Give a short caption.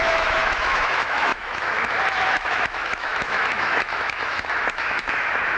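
Audience applauding, dense and steady.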